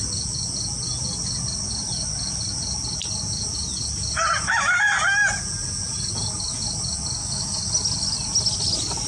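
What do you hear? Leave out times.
Steady chorus of crickets and other insects.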